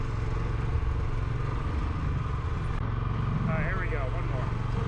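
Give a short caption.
Small gasoline engine of a Graco line-striping machine running steadily at a constant speed.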